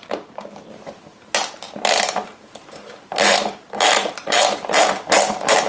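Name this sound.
ratchet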